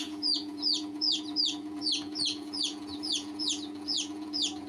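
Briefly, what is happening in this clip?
Baby chicks peeping.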